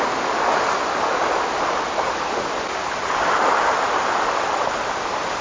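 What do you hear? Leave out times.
Small sea waves washing on a sandy shore, a steady rushing that swells and eases a couple of times.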